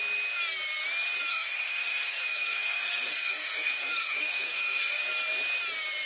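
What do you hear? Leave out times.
Angle grinder with a sanding disc running with a steady high whine as small wooden sticks are sanded against it.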